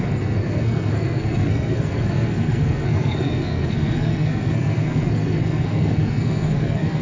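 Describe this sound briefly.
Steady engine and road noise of a car driving on a wet road, heard from inside through a dashcam.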